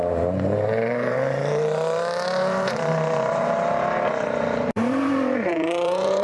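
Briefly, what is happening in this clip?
Lamborghini V10 engines accelerating hard as the cars pull away and pass, the pitch climbing through each gear and dropping at each shift.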